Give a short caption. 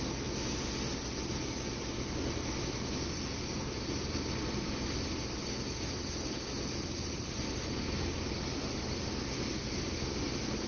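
Engine of a sand-pumping rig running steadily at constant speed, a continuous drone with the hiss of high-pressure water jets blasting into wet sand.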